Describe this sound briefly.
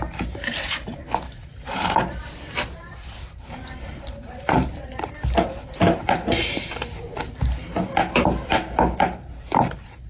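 Wooden rolling pin rolling out dough on a round wooden board (chakla), with irregular sharp wooden clacks and knocks as the pin is pushed and repositioned, and some soft rubbing.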